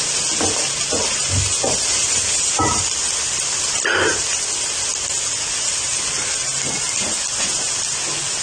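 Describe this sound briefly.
Diced vegetables sizzling steadily in oil in a metal kadai.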